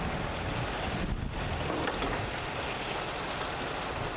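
Wind buffeting the microphone over the rush of water along the hull of a sailing yacht under way, steady throughout.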